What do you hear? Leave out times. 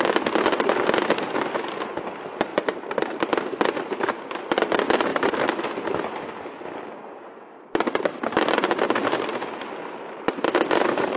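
Aerial fireworks display: a dense barrage of rapid pops and bangs from bursting shells.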